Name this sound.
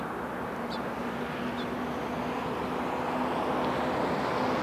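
freight train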